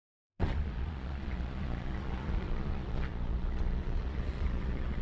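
Silence, then a sudden cut in under a second to a steady, heavy rumble of wind buffeting the camera microphone over general street traffic noise.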